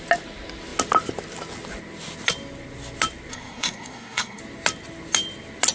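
Firewood being chopped: about a dozen sharp strikes in quick succession, roughly one every half second, some with a short ringing tone.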